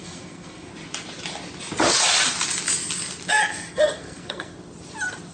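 A sudden loud scuffle about one and a half seconds in as a cat drops onto a small dog at its food bowl, then the dog gives two short startled yelps.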